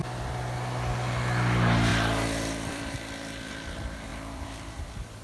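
Motorcycle engine running, growing louder to a peak about two seconds in and then fading away.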